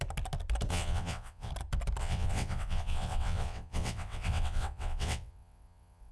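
Fast typing on a computer keyboard: a rapid run of key clicks with a brief pause about three and a half seconds in, stopping about five seconds in.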